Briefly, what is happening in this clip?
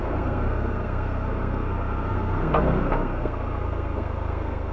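Motorcycle engine running steadily at low revs, a low muffled hum.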